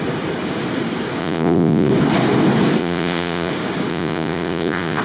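Springboard diver entering the pool water head-first: a sudden splash about one and a half seconds in that fades over a second or two, over steady background noise.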